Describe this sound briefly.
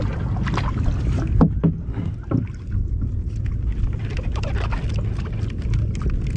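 A small boat on the water.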